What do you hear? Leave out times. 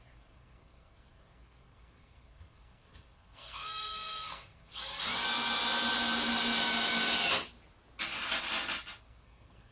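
Cordless drill driving 1¼-inch screws through a wooden box top into its sides.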